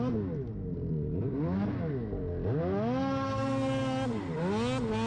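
A Ski-Doo Summit snowmobile's turbocharged two-stroke Turbo R engine revving in several quick rises and falls under throttle, then held high twice in the second half with a short dip between, as the sled is ridden through snow.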